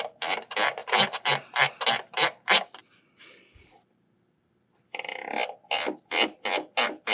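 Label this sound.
control knob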